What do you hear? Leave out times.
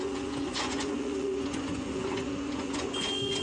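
Case 770EX backhoe loader's diesel engine and hydraulics running with a steady hum while it works its backhoe bucket. Scattered knocks and clatter come from soil and clods dropping into a steel tractor trolley.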